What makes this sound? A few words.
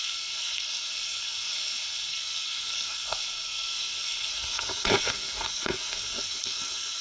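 river water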